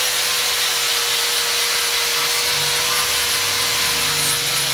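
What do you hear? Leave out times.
Electric angle grinder with a sanding disc running steadily, sanding a wooden knife handle: a constant motor whine over a loud rasping hiss, the pitch sagging a little now and then as the disc is pressed into the wood.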